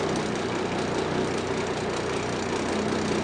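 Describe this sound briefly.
Boat engine idling steadily under a hiss of wind and water.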